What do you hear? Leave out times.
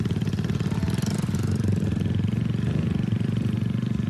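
Motorcycle engine running steadily, its exhaust beating in a fast even rhythm.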